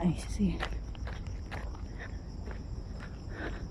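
Footsteps on a hiking trail: irregular scuffs and taps of a walker's shoes, opening with a brief vocal sound. A steady, high insect drone runs underneath.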